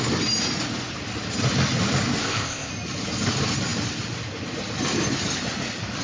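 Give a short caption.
Intermodal freight cars rolling past at speed, their steel wheels clacking over the rail joints. The clatter swells and fades in a regular rhythm as each car goes by, with a faint high wheel squeal now and then.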